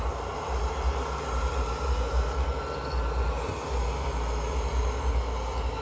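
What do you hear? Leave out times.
Small robot floor cleaner running: a steady motor whir over a low rumble from its wheels and brushes rolling across a hard tile floor.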